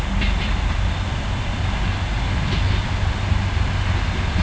Train Passing By Slow Medium Speed R to L
Multiple takes of a train passing by.